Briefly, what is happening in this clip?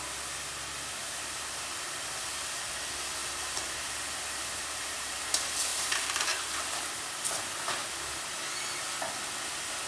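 Komatsu PC160LC excavator's diesel engine running steadily under a constant hiss.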